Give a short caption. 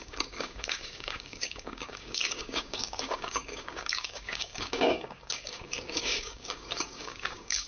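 Close-miked crunching and chewing of crispy seasoned fried chicken: repeated bites into the crackling batter, with chewing between them.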